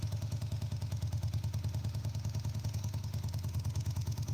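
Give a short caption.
BSA C15's single-cylinder four-stroke engine running with no silencer, just after its first start following a rebuild.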